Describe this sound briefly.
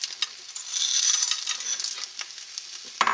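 Food sizzling and frying in a hot skillet while it is stirred.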